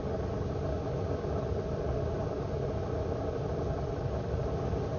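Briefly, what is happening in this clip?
Steady mechanical hum of a motor over a low rumble, unchanging throughout.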